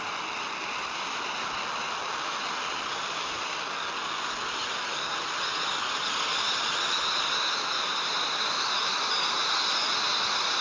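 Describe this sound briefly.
Titanium Volcano cone fountain (SkyLine SL08) spraying titanium sparks with a steady hiss.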